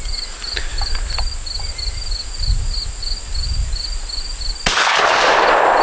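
A single 12-gauge shotgun shot, about four and a half seconds in, from a Remington Model 1889 side-by-side with external hammers; this is the second barrel, the left, fired from the shoulder. The report rings out and dies away over about two seconds. Before it come a few faint clicks.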